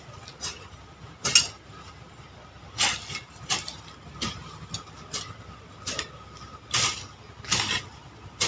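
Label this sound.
garden tool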